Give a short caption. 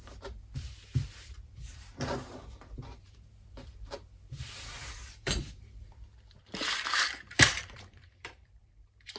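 Felt sheets being handled on a tabletop: soft rustling and sliding of felt with scattered light taps and knocks.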